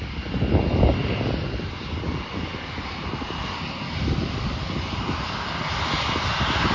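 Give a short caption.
Airbus A320-232's twin IAE V2500 turbofan engines at taxi power as the jet rolls past close by.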